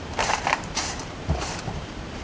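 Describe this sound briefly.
Handling noises: scattered scrapes and rustles.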